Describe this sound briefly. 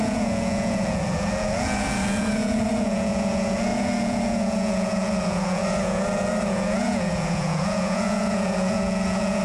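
Five-inch FPV racing quadcopter's four 2306 2500kv brushless motors and propellers, heard from the onboard camera.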